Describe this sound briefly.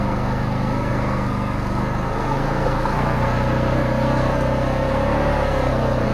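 Honda Rubicon ATV engine running at low trail speed, its pitch rising and falling gently as the throttle is worked.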